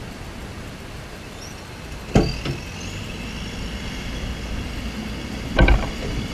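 Two short, sharp knocks on a pickup's hard bed cover as it is handled, the second, about three and a half seconds after the first, louder. Between them there is only a faint steady background.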